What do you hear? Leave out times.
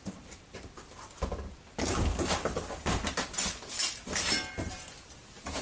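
Metal trailer parts, tyres and plastic mudguards being handled and set down on cardboard: irregular clunks, knocks and cardboard rustling.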